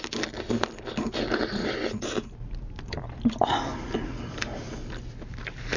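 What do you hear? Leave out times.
Shells of cooked king crab legs being cracked and pulled apart by hand.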